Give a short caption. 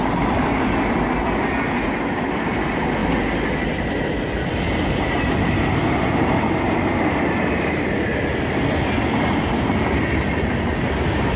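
Long freight train rolling past at trackside, a steady rumble with wheels clattering over the rail joints.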